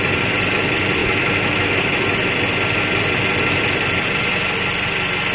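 Car engine idling steadily, an even running sound with no knocks or changes.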